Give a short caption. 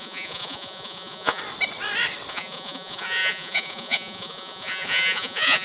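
Forest ambience from trail cameras.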